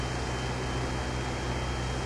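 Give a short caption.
Tram's electrical and running equipment humming steadily with a thin high whine.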